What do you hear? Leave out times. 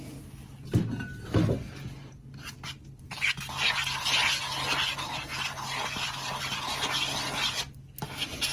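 Several sharp clicks and knocks from handling an essential-oil diffuser and its cover on a tiled counter.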